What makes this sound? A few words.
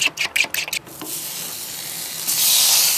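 frying food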